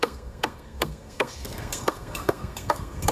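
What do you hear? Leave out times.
Short-handled carving adze chopping into a block of spalted sycamore, hollowing out the cup.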